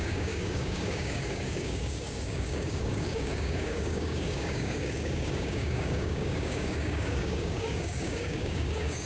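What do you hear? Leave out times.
Horn of CSX AC44CWM freight locomotives: a short blast.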